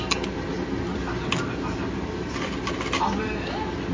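A few light metal clicks and taps as a flat dalgona press and a wire cookie cutter are handled on a metal tray, stamping a chick shape into the soft sugar candy.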